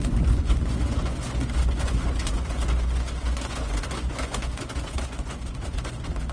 Sound effects > Natural elements and explosions
Medium Rain on Jeep Roof - Interior 2
Medium rain on roof of Jeep Wrangler, including some thunder. Interior recording.
vehicle, weather, raining, raindrops, rain